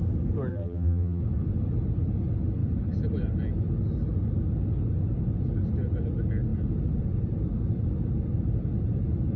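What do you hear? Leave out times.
Steady, loud, low rumble of Airbus A320 cabin noise heard beside the wing: the engines and the airflow over the airframe.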